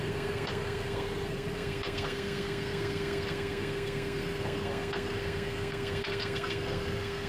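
Airbus A319 cockpit at the gate with both engines shut down: a steady hum carrying one constant tone, broken by scattered single clicks of switches being flipped on the overhead panel.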